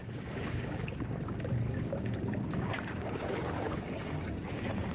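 Wind buffeting the microphone over small waves lapping at the rocky shoreline, a steady rushing rumble.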